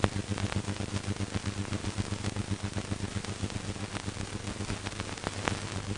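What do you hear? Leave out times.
Steady hum and hiss of a worn 1950s newsreel soundtrack, with scattered clicks and pops, two of them sharper than the rest. No other sound stands out.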